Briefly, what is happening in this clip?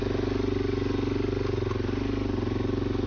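Suzuki DR-Z400SM's single-cylinder four-stroke engine running under load as the bike climbs a rough dirt hillside, revs rising and falling with the throttle.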